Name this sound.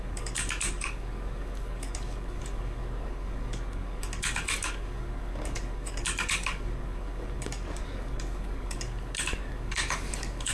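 computer keyboard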